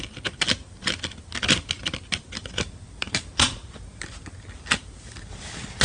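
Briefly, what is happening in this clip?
Blu-ray discs being handled in a steelbook's plastic disc trays: a string of small clicks and taps.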